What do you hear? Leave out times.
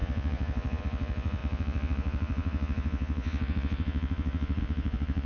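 CFMoto 450L ATV's single-cylinder engine running at a steady speed, a loud, even low pulsing.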